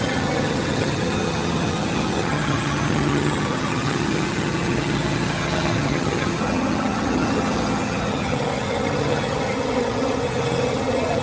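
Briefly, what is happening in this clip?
Heavy diesel engines of a wheel loader and dump trucks working, running continuously with the pitch rising and falling as the machines rev under load.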